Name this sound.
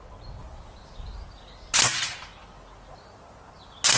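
air rifle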